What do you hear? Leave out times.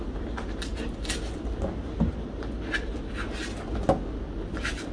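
Pages of a Blick presentation book with plastic sleeves being turned one after another: scattered soft rustles and clicks of the sleeves, over a low steady hum.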